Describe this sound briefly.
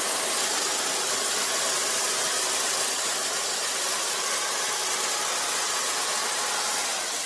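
Kubota ER470 combine harvester's diesel engine running loudly.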